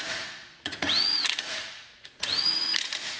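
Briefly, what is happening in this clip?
Cordless impact wrench run in about eight short bursts, tightening the wheel's lugs. The early bursts each open with a motor whine that rises and falls. The bolts are driven hard enough that he reckons they are over-torqued.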